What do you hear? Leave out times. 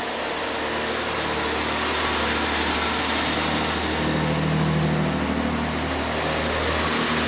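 Diesel multiple unit train pulling through the platform under engine power, its diesel engines drumming steadily with wheel and rail noise.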